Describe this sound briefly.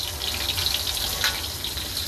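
Small salted anchovies sizzling in hot oil in a wok, with a spatula scraping and clicking against the pan as they are stirred.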